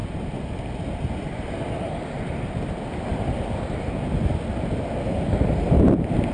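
Wind rushing over the microphone of a handlebar-mounted camera on a road bike at speed, a dull rumble mixed with tyre noise on the pavement. It swells to a louder gust about six seconds in.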